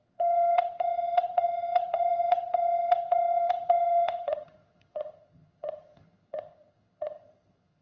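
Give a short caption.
Acoustic variometer app on a Samsung phone sounding its beeping climb tone.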